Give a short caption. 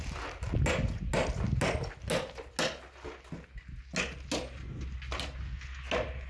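Hand hammers striking timber formwork.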